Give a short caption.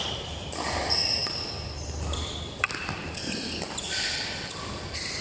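Badminton rally: shoes squeak again and again on the court mat as the players move, in short high squeaks.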